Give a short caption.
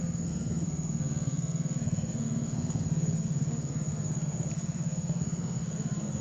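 Steady low mechanical hum like an engine idling, with a constant thin high-pitched whine over it.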